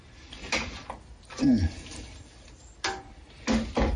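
Metal tongs clinking against a stainless steel roasting pan while chicken pieces are turned: a few scattered clinks, the loudest two close together near the end. A short falling vocal hum about one and a half seconds in.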